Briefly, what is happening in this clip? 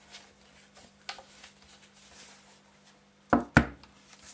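Metal clicks and rattles of a loaded Suomi KP31 70-round drum magazine being handled while its cover is fitted back on over the cartridges, in several quick clusters.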